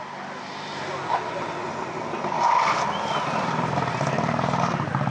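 Subaru Impreza rally car's engine growing louder as it approaches, then running hard as the car slides around a hairpin, with one short loud burst near the middle.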